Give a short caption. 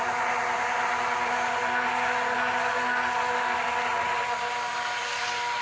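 Scattered light clicks and taps.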